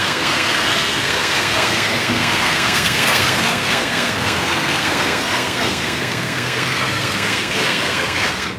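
Hand-held gas-fired heater hissing steadily as it is passed over discharge-printed shirts to develop the discharge ink. The hiss drops away near the end.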